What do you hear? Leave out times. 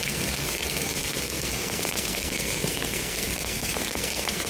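Steady rain: an even hiss with many separate drops ticking through it.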